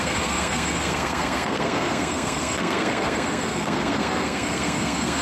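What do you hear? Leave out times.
Distant Fourth of July fireworks going off, about eight short bangs at uneven intervals, over a steady rumbling background.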